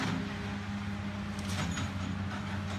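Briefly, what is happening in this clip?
Caterpillar hydraulic excavator's diesel engine running steadily while it tears into a brick building, with crashes and clatter of falling brick and metal debris.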